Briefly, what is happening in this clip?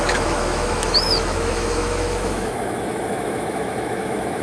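Steady roadside rumble and hiss of vehicle traffic.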